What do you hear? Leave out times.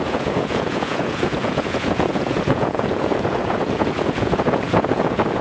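Wind buffeting the microphone of a camera mounted on a Weta trimaran under sail, with water rushing past the hulls.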